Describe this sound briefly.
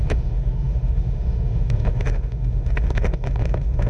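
Wind buffeting the microphone of a camera mounted on a moving road bicycle: a steady deep rumble.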